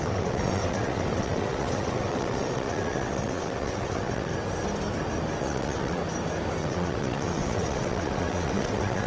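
Steady road noise heard inside a moving car's cabin: tyres rolling on asphalt at highway speed with a low engine drone.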